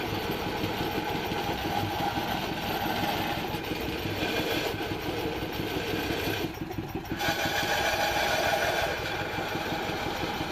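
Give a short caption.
A manual wood lathe runs steadily, its motor and drive giving a fast, even throb.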